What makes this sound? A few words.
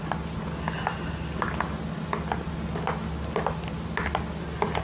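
spoon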